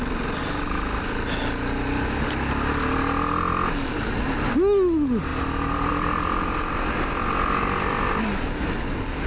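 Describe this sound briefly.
BMW G310GS single-cylinder engine running under way, its pitch climbing slowly as the bike gathers speed.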